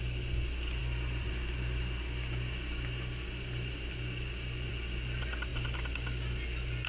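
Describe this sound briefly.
A steady low mechanical hum, with a few faint clicks and two short patches of rapid ticking late on.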